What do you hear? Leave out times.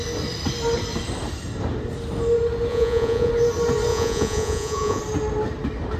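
Tokyo Metro 16000 series electric train moving slowly over depot tracks during a shunting move, with a steady high tone that wavers slightly throughout.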